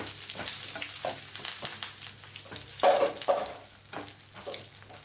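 Dried red chillies and curry leaves sizzling in hot oil in a nonstick pan while a spatula stirs them, scraping and tapping the pan. The loudest strokes come about halfway through, and the sizzle weakens near the end.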